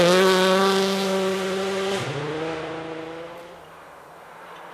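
Rally car engine at high revs holding a steady note as the car drives away on a snow stage. About two seconds in, the pitch drops sharply and settles lower. The note then fades into the distance, and a faint engine note grows again near the end.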